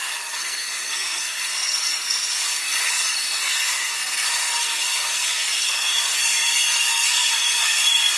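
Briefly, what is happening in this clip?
Freight train cars rolling slowly past, with a chorus of steady high-pitched squeals from their steel wheels on the rails.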